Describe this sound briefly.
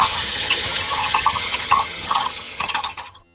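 K'nex ball machine running: a steady mechanical whir with many sharp clicks and clacks as plastic balls are lifted and run down the tracks.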